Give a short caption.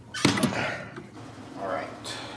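A man's sharp exhales and grunts of effort during a set on a rear-delt fly machine.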